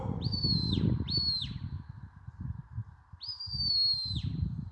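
A shepherd's whistle giving commands to a sheepdog: two short high whistled notes, then a longer note that falls slightly in pitch, with wind buffeting the microphone.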